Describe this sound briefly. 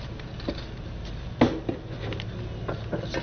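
Scattered light clicks and knocks of shoes stepping across concrete roof tiles and of a loose concrete tile being picked up and set down, over a faint steady low hum.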